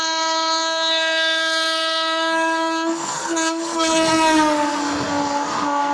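Horn of an oncoming WAP-7 electric locomotive sounding one long blast, broken briefly about three seconds in, its pitch sliding down as the locomotive passes close by. Near the end the horn stops and the rush and clatter of its coaches going past take over.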